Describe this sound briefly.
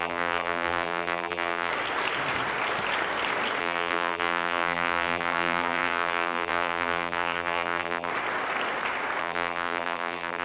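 Audience applauding.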